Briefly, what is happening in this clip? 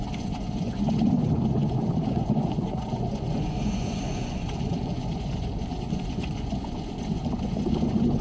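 Scuba diver's regulator breathing underwater: a short hiss on each inhale.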